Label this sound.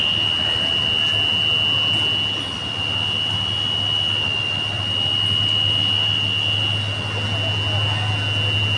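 crossing buzzer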